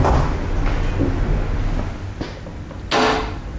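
Soft knocks and clunks of handling, then one sharp metallic clunk with a brief ring about three seconds in, as the engine's rotary electric control switch is turned.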